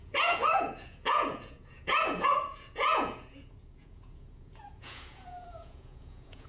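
A dog barking about five times in quick succession over some three seconds, loud and sharp, in a shelter kennel ward.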